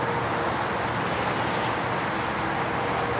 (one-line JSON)
{"title": "Rest Area No. 22 I-75 Southbound, Monroe County, GA, USA - Rest Stop Ambiance", "date": "2021-12-23 12:41:00", "description": "A recording of a rest stop in which cars and trucks can be heard pulling in and out. Given the close proximity to the highway, the roar of traffic is constant. Some minor processing was done in post.\n[Tascam Dr-100mkiii, on-board uni mics]", "latitude": "32.97", "longitude": "-83.83", "altitude": "148", "timezone": "America/New_York"}